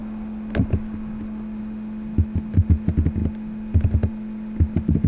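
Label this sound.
keyboard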